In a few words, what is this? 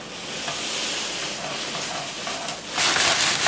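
pouring crumbs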